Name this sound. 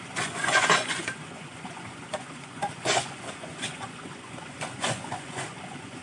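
handling noise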